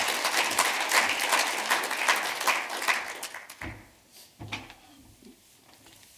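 Audience applauding, a dense patter of clapping that dies away about three and a half seconds in, followed by a couple of soft knocks.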